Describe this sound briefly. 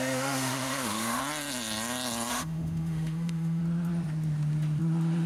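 Off-road race vehicles' engines revving hard.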